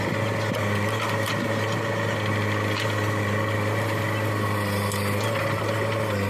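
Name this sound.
backhoe loader engine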